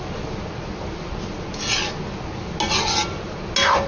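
Metal spatula scraping and clanking against a wok while tossing rice noodles and vegetables. A few separate strokes come in the second half; the loudest, near the end, has a brief metallic ring.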